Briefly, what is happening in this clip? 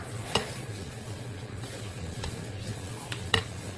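Metal spoon clinking against a large glass bowl of watermelon punch as it scoops fruit and ice.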